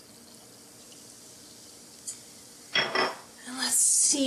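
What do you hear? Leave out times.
Club soda poured from a small glass bottle into a glass of ice: a faint fizzing hiss with a few light ice clicks.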